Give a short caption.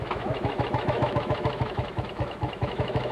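Lanz Bulldog tractor's single-cylinder two-stroke engine running, with a rapid, even beat.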